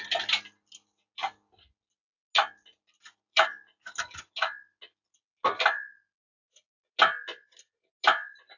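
Engine hoist and its lifting chain clinking, metal on metal: sharp single clinks with a short ring, about one a second, as the chain is shifted and the hanging engine and transmission are worked into position.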